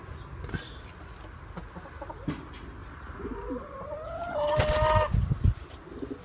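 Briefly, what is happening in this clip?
Common wood pigeons cooing softly, a few short low notes at a time.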